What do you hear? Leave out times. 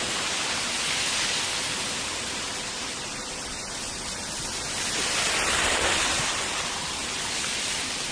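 Wind rushing over a helmet-mounted camera microphone as a mountain bike rides a stony desert trail.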